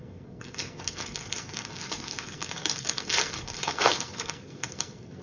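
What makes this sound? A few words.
card pack wrapper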